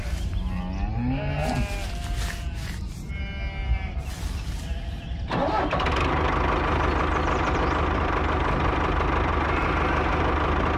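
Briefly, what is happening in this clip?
Several bleating calls from a farm animal, each a short quavering cry.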